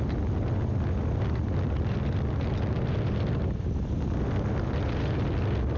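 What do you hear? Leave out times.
Wind buffeting an action camera's microphone on a motorcycle at highway speed.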